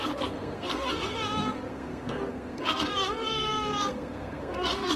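Cat meowing repeatedly: short calls, with a longer, drawn-out meow about three seconds in.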